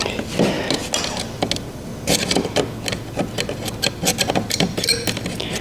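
Thin metal file scraping and clicking against a smoke detector's corroded battery terminals in short, irregular strokes, filing the corrosion off the contacts.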